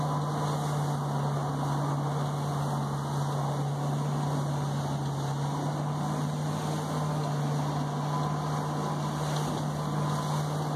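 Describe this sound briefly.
Motorboat engine running steadily at speed with a constant low drone, over the rush of churning wake water and wind.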